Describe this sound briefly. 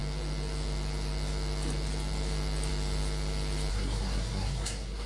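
Steady, loud electrical hum and buzz with a deep low drone, unchanging throughout, with a few faint clicks.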